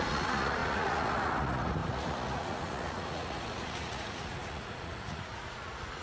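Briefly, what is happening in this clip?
A work train's cars rolling away over the rails, the clatter fading.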